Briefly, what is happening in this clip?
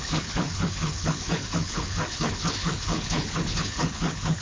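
Andrew Barclay saddle-tank steam locomotive 'Swordfish' heard from its own footplate, working along with quick, regular exhaust beats over a constant steam hiss.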